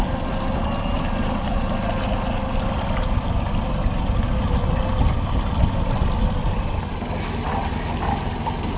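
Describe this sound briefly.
Boat outboard motor running steadily while trolling, a continuous low rumble with the hull moving through the water.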